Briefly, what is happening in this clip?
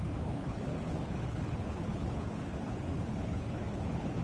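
Steady rushing of water at a dam tailwater, even throughout.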